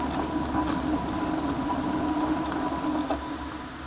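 Bicycle rolling on pavement, picked up by a camera mounted on the bike: steady tyre, road and wind noise with a constant hum and a few small rattles, growing quieter near the end.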